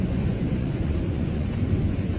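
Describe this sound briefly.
Steady low rumble and hiss heard inside a van's cab while it drives on a rain-soaked road: tyres on wet asphalt and engine, with rain on the windscreen.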